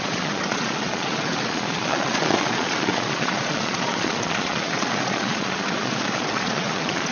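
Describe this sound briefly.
Running water at a swimming pool, a steady even rush with no break.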